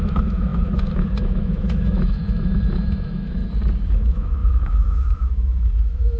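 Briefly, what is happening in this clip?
Vintage electric tram running along its track.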